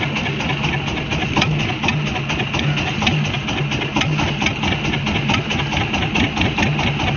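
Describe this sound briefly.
Small fishing boat's engine running steadily at low speed, a fast, even pulsing hum.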